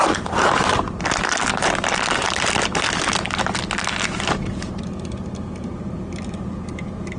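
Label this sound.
packaging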